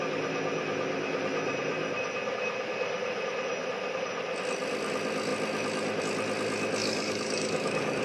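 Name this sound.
lathe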